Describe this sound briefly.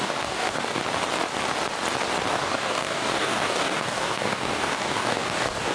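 Heavy monsoon rain pouring steadily onto a road and roadside trees, a dense, even hiss.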